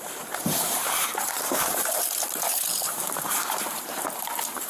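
Scuffle noise on a police body camera: clothing rubbing and brushing directly over the microphone, with scattered knocks and clicks, as officers grapple a man to pull his hands behind his back.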